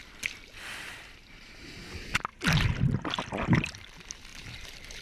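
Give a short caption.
Seawater splashing and sloshing right at a mouth-mounted GoPro in the surf.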